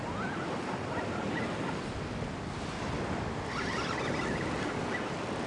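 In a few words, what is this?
ocean surf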